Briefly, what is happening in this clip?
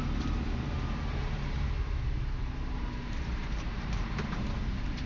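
John Deere 2650 tractor's diesel engine pulling on the road, heard from the cab.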